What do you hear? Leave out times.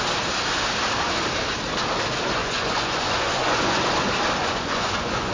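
Scrap metal shredding plant running: a loud, steady din of shredded metal rattling along conveyors and down chutes, with no break.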